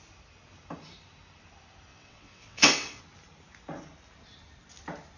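Four sharp knocks of hard objects being set down or bumped together during kitchen work, the second one much louder than the others.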